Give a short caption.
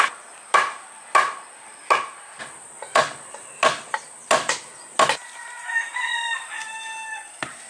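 A wooden stake being pounded into the ground, struck from overhead.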